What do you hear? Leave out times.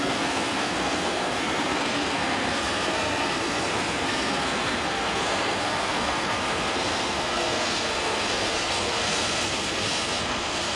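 Train running past close by along the platform.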